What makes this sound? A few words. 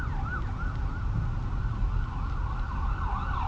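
siren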